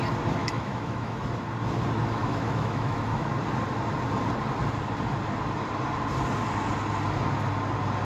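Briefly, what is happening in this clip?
Car engine running at low revs with road noise, heard from inside the cabin while creeping in stop-and-go traffic: a steady low hum.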